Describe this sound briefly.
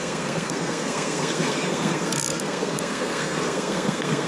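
Steady rushing noise of wind on the microphone, with a few brief high rustles.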